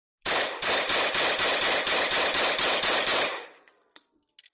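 Glock 21 Gen 3 .45 ACP pistol fired as fast as possible in a magazine dump: about a dozen loud shots in three seconds, roughly four a second, ending with the slide locked back on the empty magazine. Echo dies away after the last shot, and a few faint clicks of the gun being handled follow near the end.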